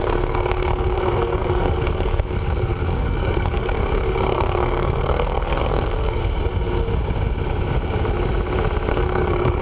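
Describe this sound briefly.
Yamaha motorcycle engine running under way, its pitch rising and falling gently with the throttle, over a steady rush of wind noise.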